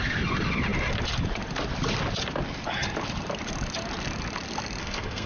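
Wind buffeting the microphone over water slapping against a kayak hull, with scattered sharp clicks and knocks throughout.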